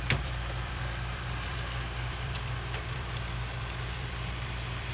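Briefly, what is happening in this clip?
Model diesel locomotives pulling a freight train along a model railroad.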